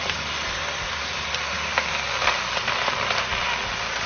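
Wet spinach leaves tipped from a plastic colander into a hot steel pan, sizzling and rustling steadily, with a few light knocks of the colander against the pan.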